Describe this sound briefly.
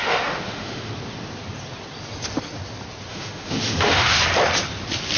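Bracken and branches rustling and swishing as someone pushes through woodland undergrowth, in a few surges.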